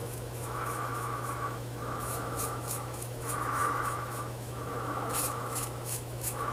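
Small Klas Törnblom straight razor, about 4/8, scraping through lathered two-week stubble in a series of short strokes, with a crisp crackle as the whiskers are cut.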